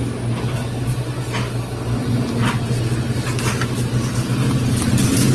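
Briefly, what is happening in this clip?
Paper pages of an instruction booklet being handled and turned, with short rustles and crinkles, heard over a steady low hum.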